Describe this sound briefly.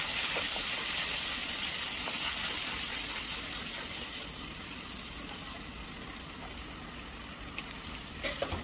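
Tomato sauce and stock sizzling in a hot pan of fried onions.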